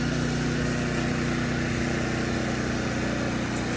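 A small engine running steadily, an even drone that holds one speed throughout.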